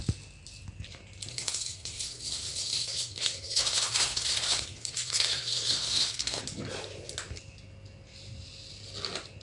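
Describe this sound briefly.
Crinkling and rustling handling noise in irregular bursts, with small clicks, as things are handled and moved about close to the microphone.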